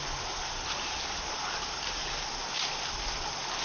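A forest stream flowing steadily over rocks, with one short crackle about three seconds in.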